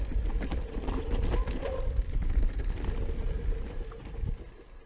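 Mountain bike rolling down rocky dirt singletrack: a heavy low rumble of wind and rolling noise with scattered clicks and rattles from the bike and trail. It eases off near the end.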